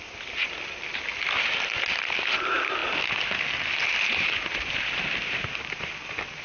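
Rustling and crackling in leaf litter and low plants as a hand reaches in among them, with a sharp click about two seconds in.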